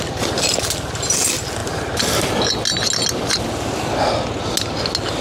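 Sharp metallic clinks and jingles, a quick cluster in the middle and a few single clinks near the end, over the steady idle of a Güldner G30 tractor's diesel engine.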